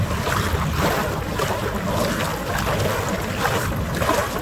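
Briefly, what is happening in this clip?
Wind buffeting the microphone over harbour water lapping, a steady noisy rumble.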